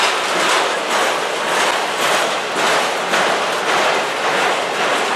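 Freight train of flatcars rolling past close by: a loud, steady rush of steel wheels on rail that swells and fades in an even rhythm, under a second apart, as the wheelsets go by.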